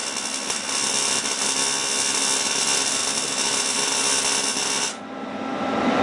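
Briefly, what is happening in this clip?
TIG welding arc buzzing and hissing steadily as a steel bracket is brazed with bronze filler rod.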